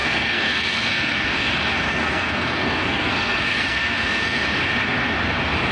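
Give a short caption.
English Electric Lightning's two Rolls-Royce Avon turbojets running steadily on the ground: a loud, even rush with a constant high-pitched whine.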